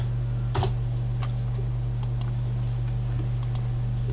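Sparse clicks of a computer keyboard and mouse, one louder keystroke-like click about a second in and a few faint ticks after it, over a steady low electrical hum.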